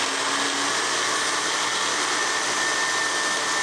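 Magic Bullet personal blender motor running steadily at full speed with its cup pressed down on the base, a whirring hum with a steady high whine. The swapped-in flat blade is turning and blending properly.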